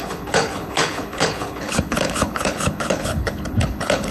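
Red onions being sliced on a hand mandoline slicer: a quick series of crisp cutting strokes, about two a second at first and faster in the second half.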